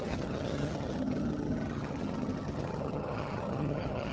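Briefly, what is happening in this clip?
Dirt bike engine heard from the rider's helmet, revving in repeated short bursts and dropping back as the throttle is worked over rough ground.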